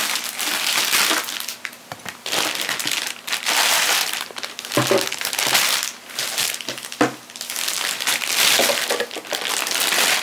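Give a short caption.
Thin plastic bags crinkling and rustling in long irregular bursts as they are snipped with scissors and pulled off two tail light assemblies.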